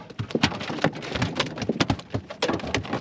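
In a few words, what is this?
fish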